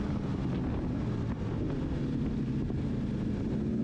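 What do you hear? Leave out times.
Sport motorcycle engine under way.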